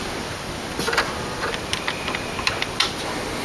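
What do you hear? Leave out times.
Irregular sharp clicks, knocks and a few short rustles from handling a turntable stereo: a control knob turned, the hinged dust cover raised and the tonearm moved. A faint steady hiss lies under them.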